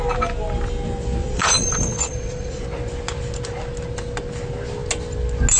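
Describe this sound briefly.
Metal wrench clinking against the bolts of a motorcycle engine case.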